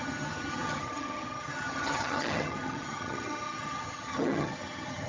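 4-cavity fly ash brick making machine running with a steady hum of held tones. Three loud, short, harsh bursts break through it: at the start, about two seconds in, and near the end.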